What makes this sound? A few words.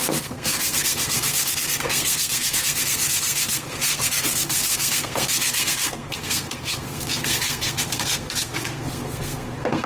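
file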